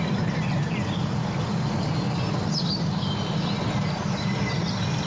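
Small birds chirping now and then over a steady low rumble of outdoor background noise.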